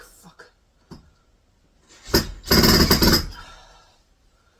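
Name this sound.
cordless screwdriver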